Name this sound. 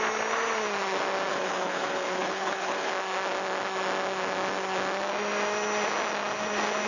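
RC plane motor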